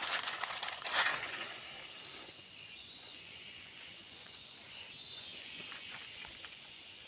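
Dried black peppercorns and dry leaves rattling and rustling as a hand stirs through them on a mesh drying net, for about a second and a half early in the clip. After that only a steady low outdoor background with thin high steady tones.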